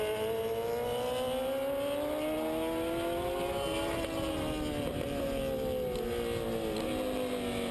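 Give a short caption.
Kawasaki ZX-10R inline-four sport-bike engine heard from on board at racing pace. Its pitch climbs as it accelerates and drops as it slows, several times over.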